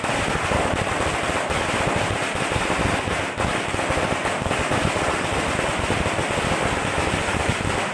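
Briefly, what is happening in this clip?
A 4000-cracker firecracker string (mercun long) going off in one dense, rapid, unbroken run of sharp bangs.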